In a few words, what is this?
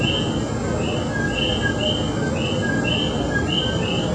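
frog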